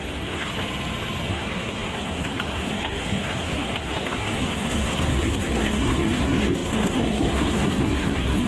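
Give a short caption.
A car engine running steadily, turning a driveshaft off its front wheel hub that spins the blades of a drum-type clay slurry mixer, with a constant hiss over the machine noise.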